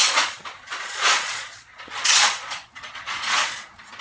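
Footsteps scuffing and an air hose scraping over a concrete garage floor, in short sliding bursts about once a second.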